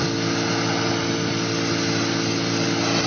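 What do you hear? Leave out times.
Pressure washer running steadily: a constant motor drone under the hiss of the high-pressure water jet spraying against the food truck's metal side panels.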